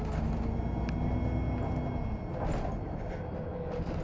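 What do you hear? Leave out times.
Inside a moving bus: the engine's steady low drone with rattles and knocks from the body and fittings.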